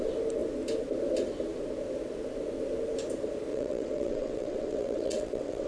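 Amateur radio receiver audio on 40-metre CW through a narrow filter: steady, band-limited static hiss with a weak Morse code signal barely above the noise. A few faint clicks sound in between.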